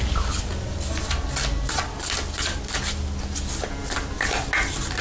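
A tarot deck being shuffled by hand, a quick irregular run of card clicks and flicks as the cards drop through her fingers.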